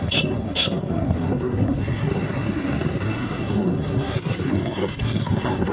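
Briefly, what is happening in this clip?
A motorcycle riding through city traffic.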